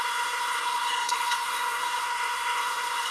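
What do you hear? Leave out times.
A steering valve being scrubbed with a brush in a parts washer: light scraping and swishing, with a few sharp clicks. A steady high-pitched whine with several even tones runs underneath it.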